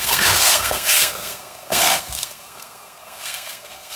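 Rustling and scraping of a fabric knife pouch as a hand moves among the folding knives clipped into it, in a few short bursts during the first two seconds, then quieter.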